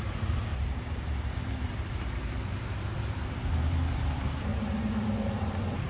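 Steady low mechanical rumble of a running engine with a faint hum, the hum growing stronger for about a second around four and a half seconds in.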